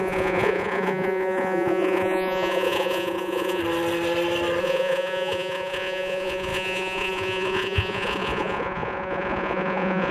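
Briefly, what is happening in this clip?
Ferrari 312PB's flat-twelve racing engine at high revs.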